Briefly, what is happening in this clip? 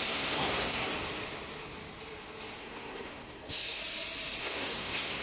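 Panel mesh welding line running.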